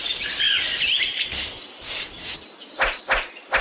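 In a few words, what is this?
brush on sand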